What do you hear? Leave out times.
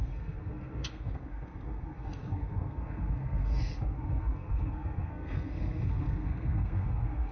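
Steady low rumble of a moving car's engine and tyres on the road, heard inside the car's cabin, with a few faint ticks.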